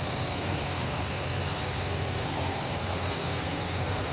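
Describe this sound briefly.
Steady hiss of compressed air from a gravity-feed airbrush spraying fine silver paint, running without a break over a low steady rumble.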